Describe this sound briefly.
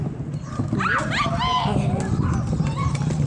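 Plastic wheeled garbage bin rolled along a paved driveway.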